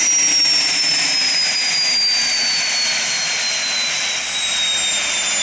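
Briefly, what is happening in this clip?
Tiernay gas turbine running with a high whine and a rushing jet noise.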